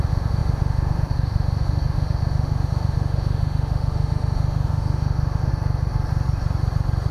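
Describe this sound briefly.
Motorcycle engine running steadily at cruising speed, heard from the rider's seat as an even low rumble.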